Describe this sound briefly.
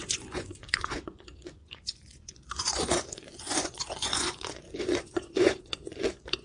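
Close-miked chewing and crunching of crispy fried food, with many sharp bites and crackles.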